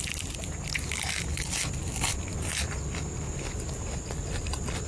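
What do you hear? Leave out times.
Close-miked chewing and biting of grilled Thai fermented pork sausage: wet, crackly mouth sounds.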